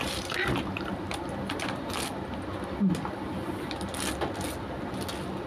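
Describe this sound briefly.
Close-up mukbang eating sounds: wet chewing and lip smacks of chicken adobo and rice eaten by hand, with many short sharp clicks scattered throughout, over a steady low hum.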